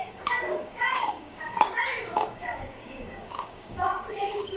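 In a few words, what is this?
chewing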